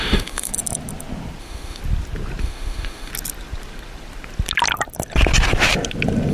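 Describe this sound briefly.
Underwater bubbling and gurgling around a diver, with several louder gushes of bubbles and stretches of a steady low hum in between.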